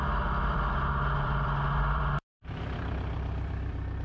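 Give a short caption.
Kubota L5018 tractor's four-cylinder diesel engine running steadily under load while driving a rear rotary tiller.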